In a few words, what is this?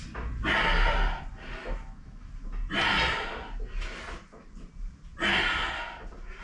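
breathing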